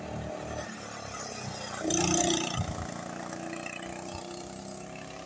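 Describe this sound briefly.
Go-kart engine running as the kart laps the track, its pitch rising and falling through the corners.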